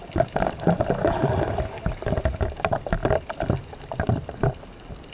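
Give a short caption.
Underwater sound through a camera housing: a busy spell of clicks, knocks and rushing water while a freediver handles a speargun.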